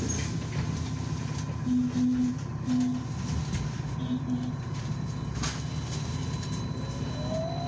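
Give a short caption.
Cabin noise of a BKM-32100D trolleybus under way, a steady low rumble and hum.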